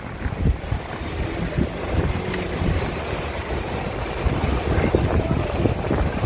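Wind gusting irregularly on the microphone over background street traffic.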